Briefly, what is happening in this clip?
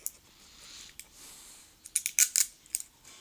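Hard clear plastic packaging case of an iPod shuffle being handled and opened: irregular sharp plastic clicks, crackles and scrapes.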